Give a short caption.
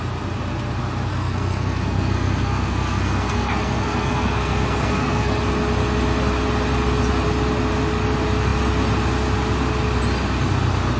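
Diesel multiple unit's underfloor diesel engine working hard as the train pulls away, heard from inside the passenger cabin.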